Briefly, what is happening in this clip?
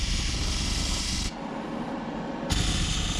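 MIG welding arc running steadily on a laser-cut steel bracket.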